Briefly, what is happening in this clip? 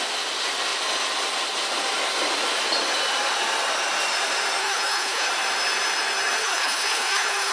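Industrial textile finishing machinery running steadily.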